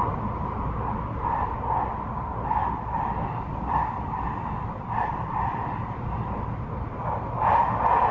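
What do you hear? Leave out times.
Interior running noise of a JR 223 series 5000 subseries electric multiple unit at speed: a steady rumble of wheels on rail with a faint steady high tone.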